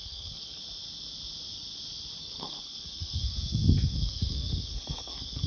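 Green grocer cicadas buzzing in the trees, one steady, unbroken high-pitched drone. Bursts of low rumble on the microphone come in about halfway through and again near the end, briefly louder than the buzz.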